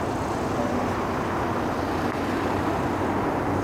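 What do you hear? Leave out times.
Engine noise of an approaching Boeing 747-8F on low approach: its four GE GEnx-2B jet engines make a steady rumble.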